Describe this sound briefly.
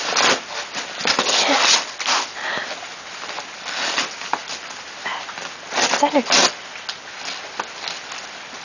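A Newfoundland dog ripping and rustling brown wrapping paper and hay as it tears open a parcel, in irregular bursts of tearing with quieter rustling between.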